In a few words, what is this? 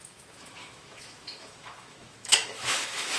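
humming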